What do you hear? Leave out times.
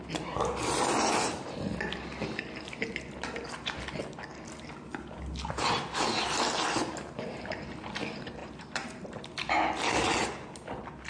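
Close-up eating sounds: a man chewing and slurping a bowl of rice, noodles and braised pork belly, with many small clicks of wooden chopsticks against a stainless steel bowl.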